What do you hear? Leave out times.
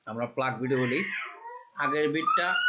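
A man speaking at a lecture pace.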